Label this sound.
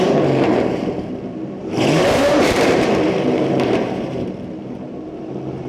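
car exhaust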